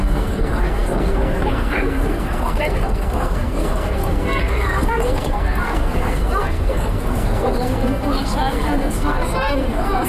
… talking a coffee at a stall at the edge of the market… children playing around their chatting parents… the flower stall across is packing up…
… eine Kaffeepause am Rande des Markts… Kinder spielen um ihre quatschenden Eltern herum… der Blumenstand gegenüber packt zusammen…
Hamm, Germany, 20 December, ~13:00